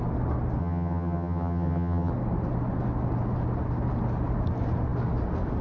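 Steady outdoor city street ambience: a continuous low rumble with a steady hum, and a few faint clicks.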